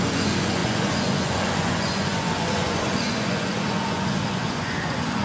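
Steady outdoor background noise with a low hum, like distant traffic, and faint high chirps repeating about every half second.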